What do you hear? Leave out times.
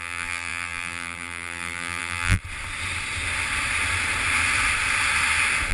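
Skis hissing and scraping over packed, groomed snow at speed, with wind rumbling on the microphone.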